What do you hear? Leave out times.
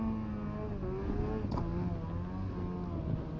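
Snowmobile engine running at high revs while the sled pushes through deep powder, its pitch wavering up and down with the throttle.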